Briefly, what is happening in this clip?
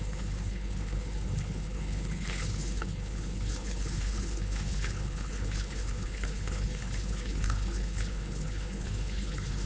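Salmon fillets sizzling steadily as they fry in oil in a non-stick frying pan.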